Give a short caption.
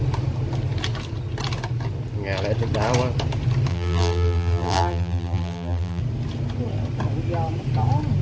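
Hands stirring blanched mustard greens in a plastic bowl of ice water, with repeated clicks and knocks of ice cubes against the bowl over a steady low hum.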